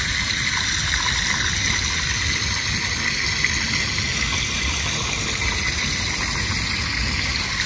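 Steady trickle of running water, even and unbroken.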